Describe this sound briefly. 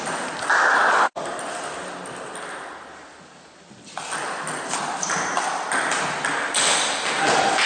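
Table tennis rallies: a celluloid ball clicking off rubber-faced bats and bouncing on the table in quick exchanges. Two louder stretches of rushing noise, each ending in an abrupt cut.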